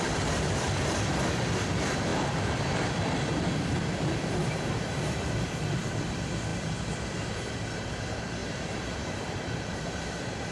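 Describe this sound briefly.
A string of BNSF covered grain hopper cars rolling past on the rails at the tail of a freight train, with a thin, steady high-pitched wheel squeal over the rumble.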